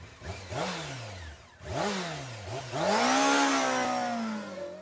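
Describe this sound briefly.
Motorcycle engine revved in four short throttle blips, each rising and dropping in pitch.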